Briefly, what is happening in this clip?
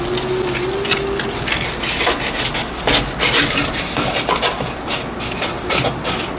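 Abrasive sanding belt being worked by hand onto an expandable rubber drum: irregular rubbing and scraping with many small clicks and taps.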